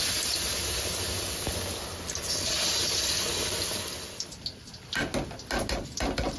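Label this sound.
water tap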